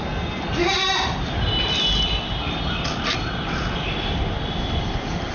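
Two short animal calls, each rising in pitch, one at the start and one about half a second in. Faint high chirps and a single click follow.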